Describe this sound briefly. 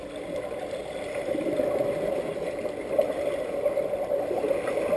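Muffled underwater churning and splashing of pool water stirred by swimmers kicking with fins and diving, heard through an underwater camera, rising and falling in strength with a few faint clicks.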